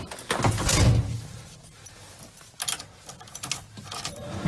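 A loud bump about half a second in, then a few clicks from the dashboard controls, and near the end the heater blower fan of a 1986 Chevrolet C10 pickup comes on with a steady low hum.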